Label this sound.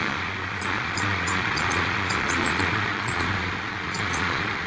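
computer mouse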